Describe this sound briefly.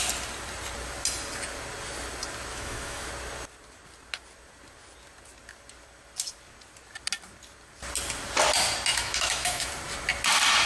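Snap ring pliers and a pick clicking against a snap ring and the aluminium transmission case while the snap ring is worked off a detent pin bore. About a dozen sharp metal clicks, some in quick clusters, sound over a low steady hum.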